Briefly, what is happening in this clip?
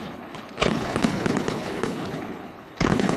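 Fireworks display: aerial shells bursting with heavy booms.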